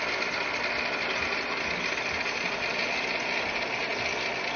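Aquarium equipment running: a steady, fast mechanical rattle with a hiss over it.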